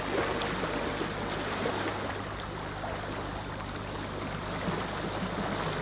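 Muddy, fast-flowing river water rushing, a steady faint wash of noise.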